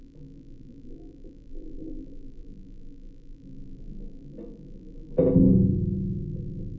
Kaunas, Lithuania, flagpole
High flagpole at Kaunas castle. Geophone contact recording.
Kauno apskritis, Lietuva, 17 August 2021, ~17:00